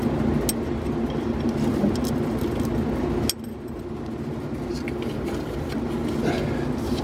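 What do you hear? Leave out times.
A hand wrench clicking and clinking on metal as the air compressor's mounting bolts are snugged up, with short scattered clicks over a steady mechanical hum.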